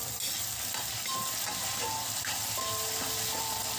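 Okra and diced potatoes sizzling in oil in a metal kadai, with a spatula scraping and clicking against the pan as they are stirred.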